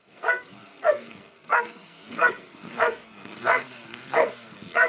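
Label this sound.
dog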